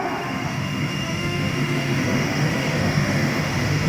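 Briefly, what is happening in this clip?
Vertical CNC router running steadily: the spindle motor gives a thin, steady high whine over a constant rushing machine noise.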